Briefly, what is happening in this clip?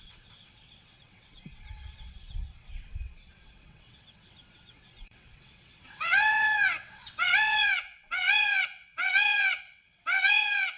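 Peacock (male Indian peafowl) giving its loud call in two series.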